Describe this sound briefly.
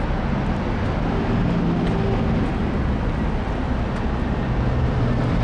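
Street traffic: engines of passing motor vehicles running steadily.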